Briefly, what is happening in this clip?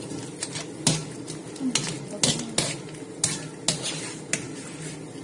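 Metal wire strainer knocking and scraping against a wok as blanched bok choy is scooped out of simmering water, over a steady hiss of the water.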